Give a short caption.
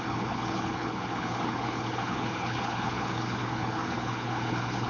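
New Holland Clayson 1530 combine harvester running steadily while cutting and threshing oats, its engine and machinery making a constant drone.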